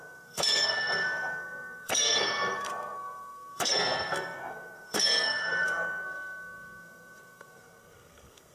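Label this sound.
revolver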